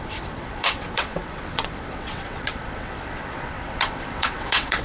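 Plastic clips of the Kobo Mini e-reader's snap-on back cover clicking as fingers prise it off the body: a scatter of sharp clicks, two about a second in, a couple of faint ones mid-way and a quick cluster of four near the end.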